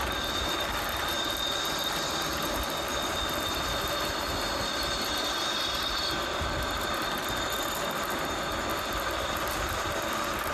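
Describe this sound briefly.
Steady wind and road noise from riding along a street.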